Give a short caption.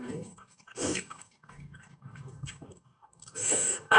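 Close-up chewing and lip-smacking of soft ripe papaya.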